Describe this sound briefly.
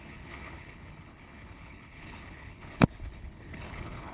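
Steady wind and water noise aboard a small fishing boat at sea.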